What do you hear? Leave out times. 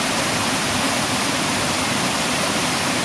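Small waterfall cascading over boulders into a shallow pool: a steady, even rush of falling water with no change.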